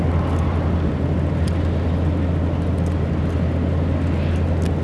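Vehicle engine idling: a steady low hum under a constant hiss, with a few faint ticks.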